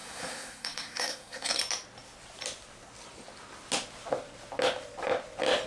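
Metal clicks and knocks of an Eastbound Tyre-Pro bead breaker and tyre lever being fitted onto a motorcycle wheel rim. A string of separate strikes, the loudest few near the end with a short metallic ring.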